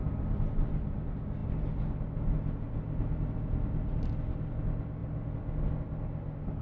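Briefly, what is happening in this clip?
City bus heard from inside the passenger cabin: diesel engine and drivetrain running with a steady low hum.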